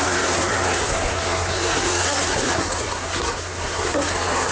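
Small sea waves washing against shore rocks: a steady, even wash of water with a faint constant low hum underneath.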